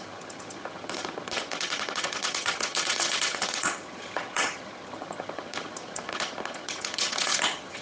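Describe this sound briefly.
High-voltage arc from a flyback transformer driven by a ZVS (Mazzilli) driver, crackling and sizzling in long stretches as the arc is drawn out between the electrodes, broken by several loud, sharp snaps as sparks jump the gap.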